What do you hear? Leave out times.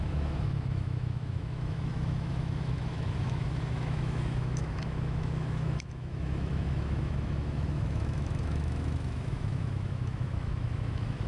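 Motorbike engine running steadily while riding through town traffic, with a strong low rumble from the engine and wind over the microphone on the moving bike.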